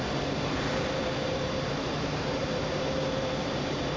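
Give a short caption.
Train noise running steadily.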